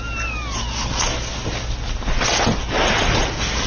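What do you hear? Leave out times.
Three-week-old Persian kittens mewing.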